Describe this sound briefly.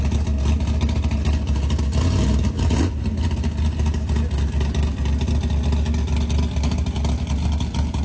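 A car's engine and exhaust running with a steady, deep low drone.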